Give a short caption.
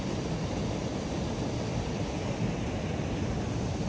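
Small waterfall pouring into a rock pool.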